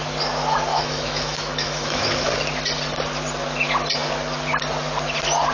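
Scattered short chirps and quick calls of wild birds, with a short repeated call near the end, over a steady low hum.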